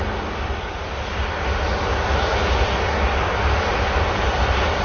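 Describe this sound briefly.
Claas Lexion 8700 combine harvester running at work with a tractor and grain cart alongside.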